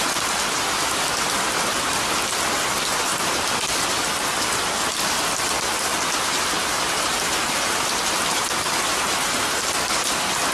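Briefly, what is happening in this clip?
Rain falling steadily, with scattered sharper drop ticks.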